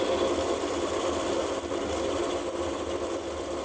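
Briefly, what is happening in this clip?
Small metal lathe turning a steel bar supported on a live center, a carbide tool cutting along it.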